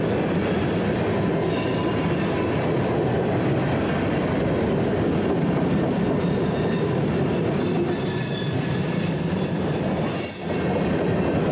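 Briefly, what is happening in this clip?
Empty covered hopper cars of a BNSF grain unit train rolling past at speed: a loud, steady rumble of steel wheels on rail.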